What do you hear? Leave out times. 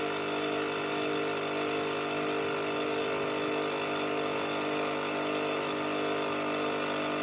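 Fortress 5-gallon air compressor running steadily as it pumps up the tank, testing a newly fitted pressure switch.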